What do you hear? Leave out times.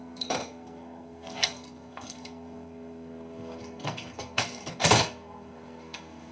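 A uPVC door's long metal multipoint lock mechanism being slid into the door edge, giving a string of knocks and metallic clicks as it goes in.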